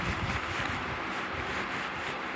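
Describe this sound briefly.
A soft fabric item handled and rubbed close to a phone microphone: a steady rustling and scratching with many small irregular clicks.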